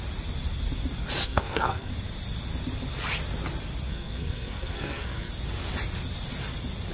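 Crickets trilling steadily at one high pitch, with a few faint short sounds about one and three seconds in.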